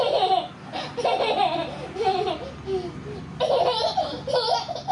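A young child laughing in repeated bursts with short pauses between them.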